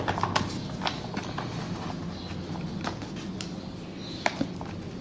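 Paper bag of wheat flour crinkling and rustling as flour is poured out into a bowl: a cluster of crackles in the first second, then scattered faint clicks.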